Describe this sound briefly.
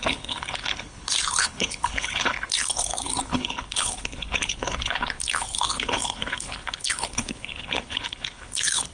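Close-miked chewing of moist dark chocolate cake with chocolate sauce: mouth sounds with many small, irregular clicks running on throughout.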